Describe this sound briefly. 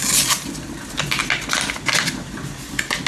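Small paper sachets crinkling and rustling as powder is emptied from them into a stainless steel mixing bowl: faint, irregular crackles.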